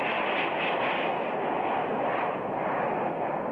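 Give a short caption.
Harrier II jump jet flying low past.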